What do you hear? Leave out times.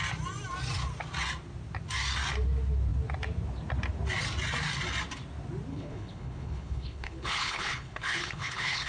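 A toy RC car's small electric motor, run on a higher voltage than stock, whirring as its tyres scrape over rough concrete, in repeated bursts as it starts, stops and turns.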